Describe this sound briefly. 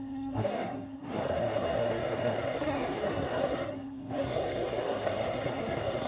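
Stepper motor driving a PM-727M mill's Z-axis ballscrew at about 150 inches per minute.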